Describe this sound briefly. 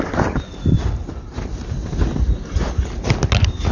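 Footsteps crunching through deep snow in an irregular walking rhythm.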